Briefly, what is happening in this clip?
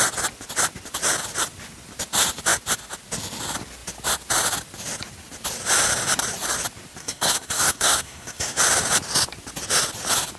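Staedtler Mars Lumograph Jumbo 8B soft graphite pencil scratching softly across notebook paper while writing Korean cursive. Short, irregular strokes come in quick runs with brief pauses between letters.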